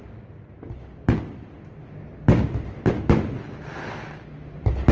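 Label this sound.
fireworks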